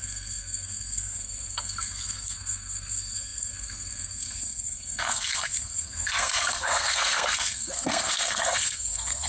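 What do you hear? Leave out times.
Hands groping and sloshing in shallow muddy water, feeling for fish, in a few short splashing bursts.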